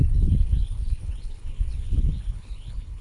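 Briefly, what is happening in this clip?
Wind buffeting the microphone in low, irregular gusts.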